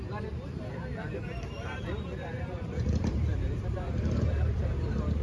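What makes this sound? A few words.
speech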